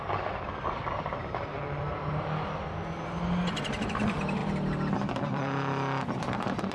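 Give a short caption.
Rally cars at full throttle, engines revving and dropping repeatedly through gear changes as they pass.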